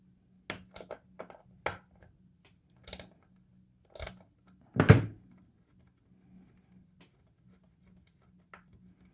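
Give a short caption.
Irregular sharp clicks, clinks and knocks of small tools and hardware handled against a vintage tube amplifier's metal chassis as its rear-panel quarter-inch jacks are worked on. A faint steady low hum runs underneath.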